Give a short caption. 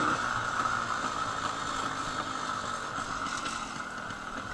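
Jawa 250/353 motorcycle's single-cylinder two-stroke engine under way, its pitch climbing and falling back several times as the throttle opens and closes.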